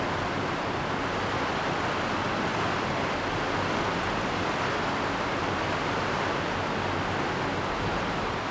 thunderstorm, Traffic Sound
Zoom H2n MS+XY